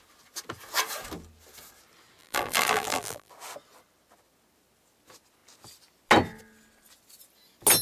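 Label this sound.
sandpaper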